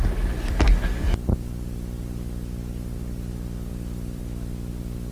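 A few brief knocks and rustles end in a sharp click about one and a half seconds in, as the recording cuts off. Then a steady electrical hum with a stack of even overtones runs through a blank gap in an old home-video tape transfer.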